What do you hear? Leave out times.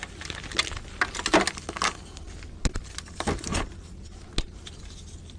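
Sun-dried chalk crunching and crumbling as chunks and powder are squeezed in bare hands: dense, irregular crackles and crunches, with a couple of short lulls.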